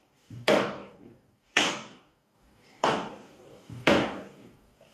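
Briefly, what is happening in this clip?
Banging on a wooden door with a slipper.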